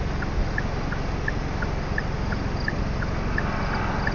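Steady low rumble of wind blowing over the microphone, with faint short high chirps repeating at an even pace, about three every two seconds.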